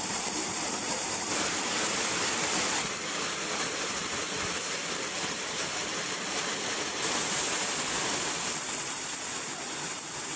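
Waterfall pouring into a rocky pool: a loud, steady rush of falling water. Its tone changes abruptly a few times.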